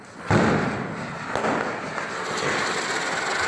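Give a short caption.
A ground spinner (chakri) firecracker catching light and spinning on the floor.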